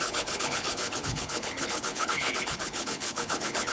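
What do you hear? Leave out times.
Graphite pencil scribbling on lined notebook paper: rapid back-and-forth shading strokes that keep up steadily.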